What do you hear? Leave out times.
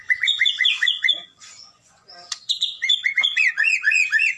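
Caged white-rumped shama (murai batu medan) giving its keretekan challenge call to rivals: two quick runs of short, repeated slurred notes, about eight to ten notes each.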